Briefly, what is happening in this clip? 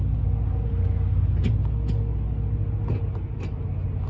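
Steady low mechanical hum with a few held pitches, like a motor running nearby, under scattered light clicks and rustles of molded car carpet being pressed down and cut by hand.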